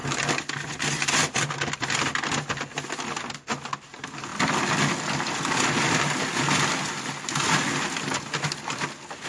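Lumps of quebracho charcoal pouring from a paper bag onto a wire fire basket: a dense, continuous clattering rattle, heaviest from about four and a half seconds in.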